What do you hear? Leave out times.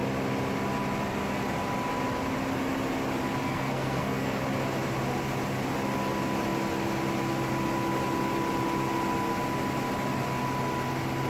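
Comexi F+ ten-colour flexographic printing press running with the printed film web moving through it: a loud, steady machine noise with a low hum and a few steady whining tones, one of which swells and fades now and then.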